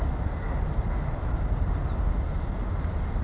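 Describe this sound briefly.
Steady low outdoor rumble that wavers in loudness, with faint high bird chirps scattered over it.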